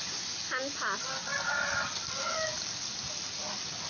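A rooster crows about a second in, over the steady sizzle of shrimp frying in oil in a pan.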